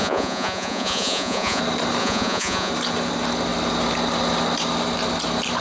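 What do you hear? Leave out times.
Crunchy bites and chewing of deep-fried pork intestine (chicharong bulaklak), with many sharp crunches scattered throughout, over a steady background hum.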